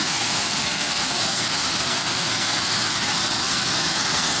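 Steady rush of muddy floodwater running fast over rocks and gravel.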